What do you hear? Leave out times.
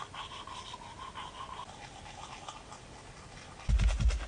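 Teeth being brushed with a toothbrush: quick, fine scrubbing strokes.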